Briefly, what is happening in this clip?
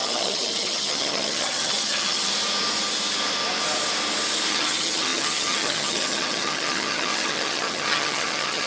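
Steady mechanical running noise in a workshop: an even hiss with a faint low hum under it, holding the same level throughout.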